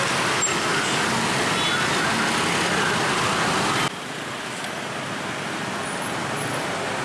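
Dense motorcycle and scooter traffic moving through, many small engines running together as a steady wash of traffic noise. About four seconds in it cuts abruptly to quieter, steady street traffic.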